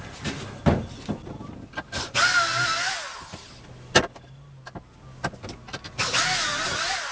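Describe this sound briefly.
Drill boring pocket holes in a 2x4 held in a Kreg pocket-hole jig.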